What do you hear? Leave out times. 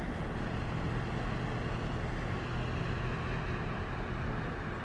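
Steady road noise inside a moving car: a continuous low rumble of tyres and engine with rushing air.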